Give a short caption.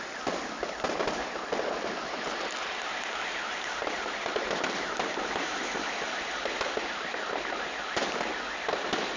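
Aerial fireworks bursting.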